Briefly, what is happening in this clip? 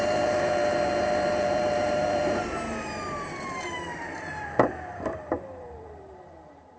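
A tablesaw is switched on and runs at speed with a steady whine.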